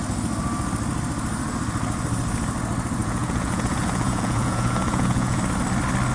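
Helicopter running on the ground with its rotor turning: a fast steady rotor beat under a thin high whine, growing louder over the second half.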